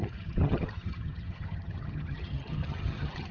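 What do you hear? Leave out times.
Hooked catfish splashing at the water's surface close to the bank as it is reeled in.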